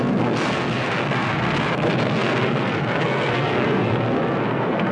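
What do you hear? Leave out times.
Film explosion of a bomb hidden in a coffin.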